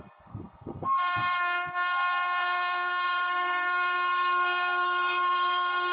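WAP-7 electric locomotive's multi-tone horn: the tail of one blast, a short break, then one long steady blast of several tones sounding together for about six seconds as the train approaches.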